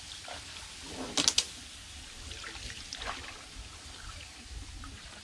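Small wooden boat being moved along with a long oar or pole: soft water splashes and drips, with a louder splash-and-rustle cluster about a second in. A low rumble runs underneath.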